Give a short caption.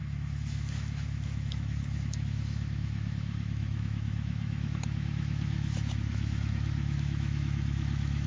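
Small single-engine plane's piston engine running, growing steadily louder as it comes closer.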